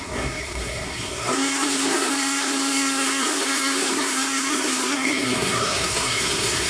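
Union Pacific 4014 Big Boy steam locomotive's chime whistle sounding one long blast of several notes together, starting about a second in and lasting about four seconds, over the rumble and hiss of the train.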